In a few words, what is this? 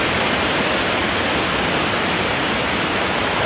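wind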